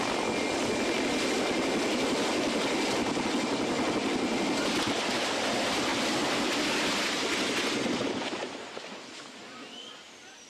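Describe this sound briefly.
Helicopter engine and rotor running loudly and steadily, with a thin steady high whine over the noise for much of the time.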